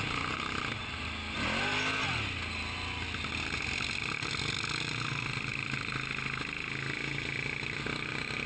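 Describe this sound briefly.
Can-Am ATV engine running under way, revving up and easing off several times as the throttle is worked.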